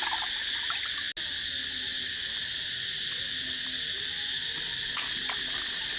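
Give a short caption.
Steady chorus of chirring insects, with small water splashes and a few sharp clicks as a plucked chicken is washed by hand at the water's edge.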